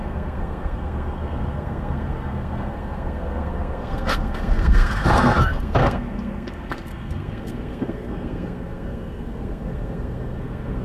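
Steady in-car road and engine noise picked up by a dashcam while driving, with a short cluster of sharp knocks and clatter about three and a half to five and a half seconds in, the loudest part.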